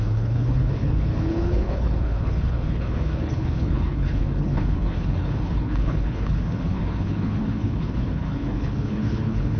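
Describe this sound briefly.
Street traffic: motor vehicles running and passing.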